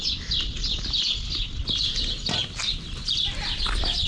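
Small birds chirping over and over in short, high, falling notes, several a second, over a low rumble, with one sharp knock about halfway through.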